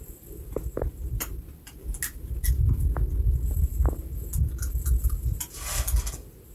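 Roasted sunflower seeds being cracked open between teeth: scattered small sharp cracks, irregularly spaced, over a low rumble.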